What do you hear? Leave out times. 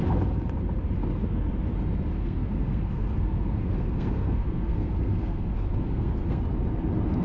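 Airliner cabin noise during a jet landing.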